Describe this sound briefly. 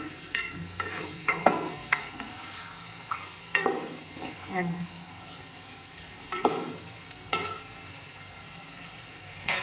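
Chicken pieces sizzling in oil in an aluminium pot while a wooden spoon stirs them, with irregular scrapes and knocks of the spoon against the pot over the steady sizzle.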